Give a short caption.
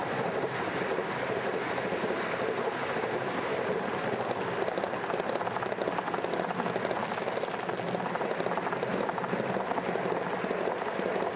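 A Gauge 1 model train of 23 coaches rolling along the track: a steady rumble of wheels on rail.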